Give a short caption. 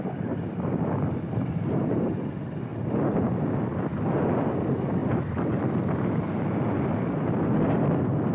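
Wind buffeting the microphone on a moving motorbike, mixed with rushing road and engine noise.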